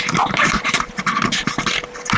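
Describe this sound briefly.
Handling noise from a camera being gripped and adjusted by hand close to its microphone: irregular rustles and small clicks, over a faint steady hum.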